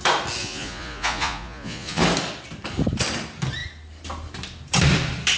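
A building door being opened and swinging shut, with several knocks and thumps; the loudest thump comes about five seconds in.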